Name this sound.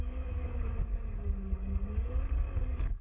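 model train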